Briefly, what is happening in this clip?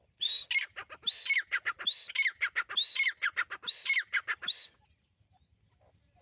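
Grey francolin calling.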